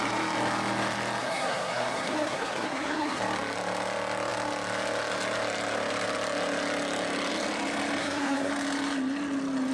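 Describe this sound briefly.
Stretched square-body Chevy mega mud truck's engine running hard under throttle as it drives through the mud bog, its pitch wavering.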